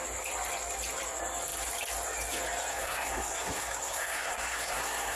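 Sliced banana flower being scooped by hand out of a bowl of water into a plastic colander: water splashing and dripping, with a few light clicks as pieces land.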